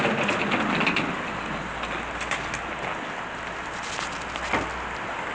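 Hard-shell wheeled suitcase rolling over pavement, a rough rumble that fades after about a second and a half, over steady street noise. Two sharp clicks follow later.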